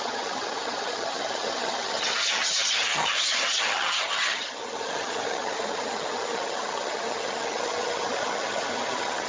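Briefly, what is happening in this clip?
Canister vacuum cleaner switched on with a click and spinning up to a steady running rush.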